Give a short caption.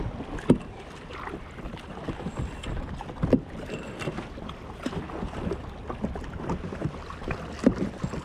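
Kayak being paddled: irregular splashes and knocks from the paddle, with wind on the microphone.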